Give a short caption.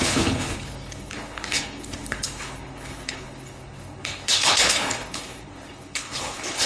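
Packing tape being peeled off a cardboard sheet and a plastic-wrapped print, with crinkling plastic and cardboard handling: a run of irregular rustles, rips and scrapes, with a faint steady hum underneath.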